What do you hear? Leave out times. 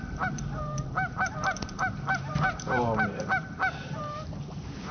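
A flock of geese honking.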